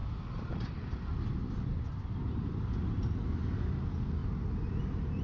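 Road noise from riding a motorcycle in dense city traffic: a steady low rumble of engines, with wind on the microphone.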